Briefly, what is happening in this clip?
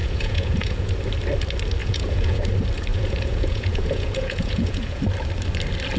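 Underwater ambience picked up through a camera's waterproof housing: a steady low rumble of moving water with scattered faint crackling clicks. A few sharper knocks stand out.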